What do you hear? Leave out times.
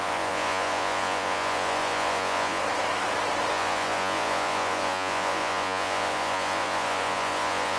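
Steady rushing of water circulating in a koi pond, unchanging throughout, with a faint steady hum beneath it.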